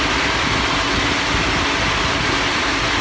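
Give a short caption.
A steady low mechanical hum with an even hiss over it, unchanging throughout.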